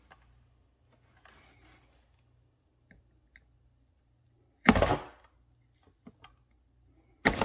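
A clear plastic storage container being handled while a hot soldering iron is pressed through its end to melt a hole; mostly quiet, with two sharp plastic knocks about two and a half seconds apart.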